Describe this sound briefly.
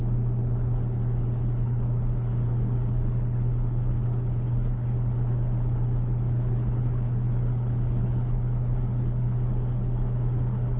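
Chevrolet V8 engine droning steadily at cruising speed, over constant tyre and road noise.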